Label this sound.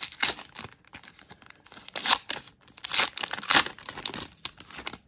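card pack wrapper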